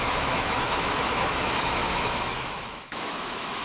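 Steady background hiss with no clear source, fading down about three seconds in and then switching abruptly to a slightly quieter hiss, as at a cut between recordings.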